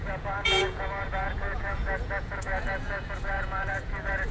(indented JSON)
{
  "title": "Empress Market, Karachi, Pakistan - Walkthrough of Empress Market",
  "date": "2015-10-13 18:23:00",
  "description": "Circular walk through of Empress Market as part of a tour. Recording starts from the middle and ends in the street outside.\nRecorded using OKM Binaurals",
  "latitude": "24.86",
  "longitude": "67.03",
  "altitude": "14",
  "timezone": "Asia/Karachi"
}